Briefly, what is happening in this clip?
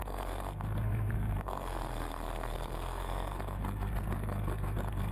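Can-Am ATV's 1000 cc V-twin engine running with the revs rising and falling.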